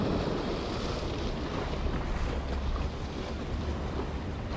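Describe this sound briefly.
Sea waves breaking and splashing against the concrete blocks of a breakwater, with wind buffeting the microphone.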